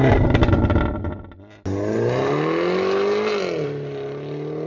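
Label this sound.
car exhaust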